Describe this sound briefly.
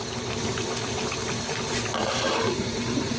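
Duck curry simmering and bubbling in a pot.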